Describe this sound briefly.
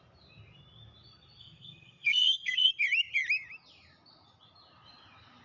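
Oriental magpie-robin singing.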